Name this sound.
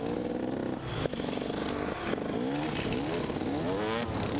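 dirt bike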